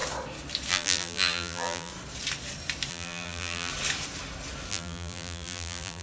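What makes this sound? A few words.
cat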